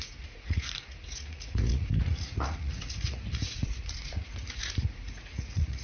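Origami paper rustling and crinkling as it is folded and pressed into a fan shape by hand on a wooden tabletop. A few soft, low thumps come in among the rustles, the loudest about one and a half seconds in.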